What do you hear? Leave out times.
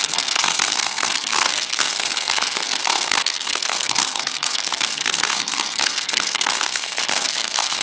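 Ground-launched fireworks barrage going off without a break: a dense, rapid run of pops and crackles from many small shells fired in quick succession.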